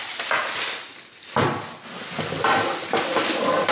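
Paper wrapping crinkling and rustling as a heavy wooden cutting board is handled and unwrapped, with a sharp knock about one and a half seconds in.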